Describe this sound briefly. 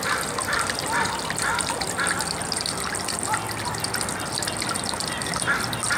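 Small garden fountain trickling steadily.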